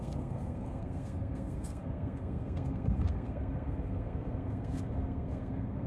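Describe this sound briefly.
A greenhouse door and a carried plastic bucket: a few knocks and clunks.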